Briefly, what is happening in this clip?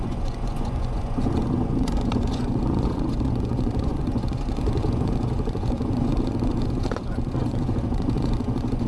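Boeing 737 flight-deck noise on the landing rollout: a steady loud rumble of the airliner rolling down the runway, with a low hum and a few light sharp clicks.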